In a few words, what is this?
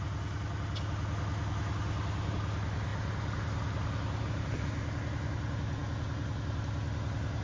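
car engine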